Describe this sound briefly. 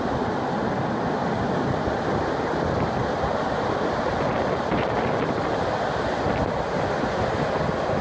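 Orange regional train running across a steel truss railway bridge.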